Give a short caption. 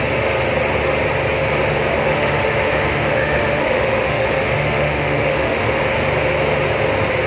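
A running fan's steady hum and hiss.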